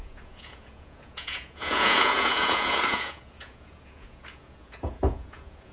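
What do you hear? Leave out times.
A person slurping ramen noodles and broth from a bowl.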